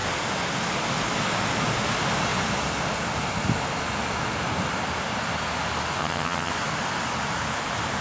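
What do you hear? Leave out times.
Small waves breaking and washing up a sandy beach, a steady rush of surf with wind rumbling on the microphone.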